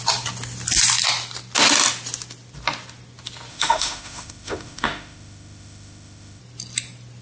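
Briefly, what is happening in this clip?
Small clear plastic zip-lock parts bag rustling and crinkling in the fingers in short, scattered bursts, with a few light clicks of small lighter parts being handled.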